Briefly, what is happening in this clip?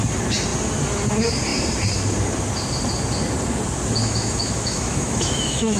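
Forest birds calling: a few sharp falling whistles and several short bursts of rapid trilled notes.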